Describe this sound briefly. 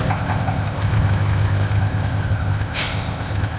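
Farmtrac 675DTN tractor's diesel engine running steadily while its front loader sets a wrapped round bale onto the trailer.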